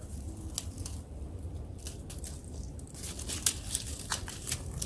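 Dry cherry tomato vines rustling as ripe tomatoes are pulled off by hand, with scattered small clicks and snaps of stems breaking.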